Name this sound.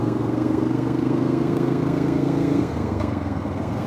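motorcycle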